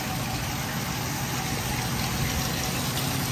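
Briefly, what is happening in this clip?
Steady rush of running water in a concrete fish-holding tank, over a low steady hum.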